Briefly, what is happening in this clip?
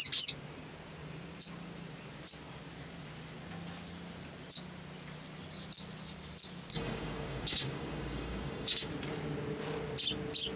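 Olive-backed sunbird singing.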